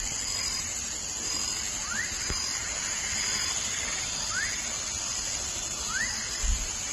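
Young frog calling with short rising chirps, four of them spaced about two seconds apart, over a steady high-pitched insect chorus with a faint regular ticking.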